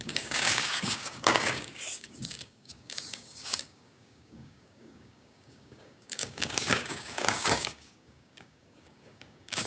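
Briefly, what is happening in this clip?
Pages of a spiral-bound paper book being turned by hand.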